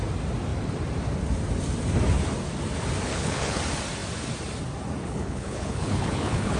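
Heavy surf breaking against a concrete seawall: a steady wash of waves, with one big wave crashing about one and a half seconds in and its spray and foam hissing for a few seconds after.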